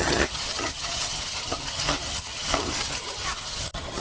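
Sliced onion, garlic and green chillies sizzling in extra virgin olive oil in a nonstick frying pan, stirred with a wooden spatula that scrapes across the pan now and then.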